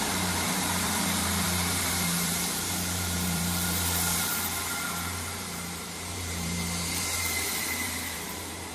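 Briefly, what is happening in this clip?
Two coupled Class 159 diesel multiple units accelerating away, their Cummins diesel engines running under load with a steady deep drone.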